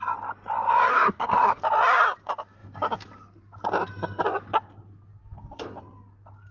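Rooster squawking loudly as it is grabbed and pulled from its cage: a long outburst in the first two seconds, then shorter squawks about four seconds in.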